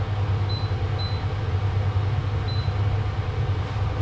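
Steady low hum of a kitchen range hood fan running, with four short high beeps in the first three seconds from the cooktop's touch controls as the heat is turned down.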